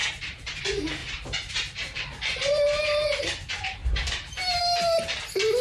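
German shorthaired pointer whining: a drawn-out whine about two and a half seconds in, then shorter whines near the end.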